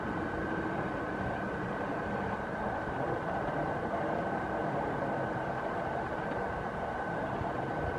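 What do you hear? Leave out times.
Model Union Pacific diesel locomotives pulling a string of freight cars along the track: a steady rolling rumble of wheels and motors with a constant high-pitched tone.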